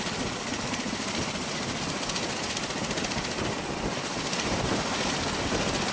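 MV-22 Osprey tiltrotor running on deck: its turboshaft engines and turning rotors make a steady, even roar, with wind on the microphone.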